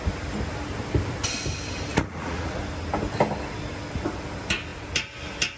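A metal tool knocking and clinking against a car's exhaust silencer and its mounting, about seven irregular sharp taps, as the silencer is checked. There is a brief hiss about a second in.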